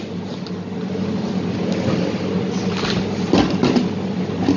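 Stainless-steel lid of an Ambiano electric pressure cooker knocking against the pot as it is fitted, two sharp knocks about three and a half seconds in and a lighter one near the end. A steady low mechanical hum runs underneath.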